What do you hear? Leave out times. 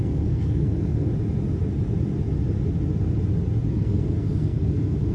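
Steady low rumble inside the cabin of a Boeing 777-300ER, from its General Electric GE90-115B turbofans and the air rushing past the fuselage, while the airliner descends on approach to land.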